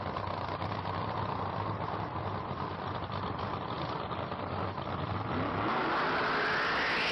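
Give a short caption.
Drag-racing engine running with a steady rumble.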